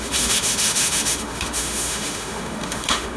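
Hand rubbing over paper glued onto a cardboard cover, pressing it flat so it sticks down, a steady dry rubbing sound. A single sharp tap about three seconds in.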